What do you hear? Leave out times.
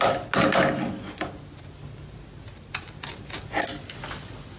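Small metal clinks and knocks as tap parts are handled.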